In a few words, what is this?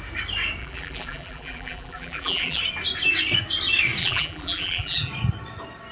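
bird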